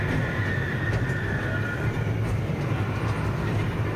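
Kiddie train ride running along its track: a steady low rumble. A thin high squeal is held over the first two seconds, slowly dropping in pitch.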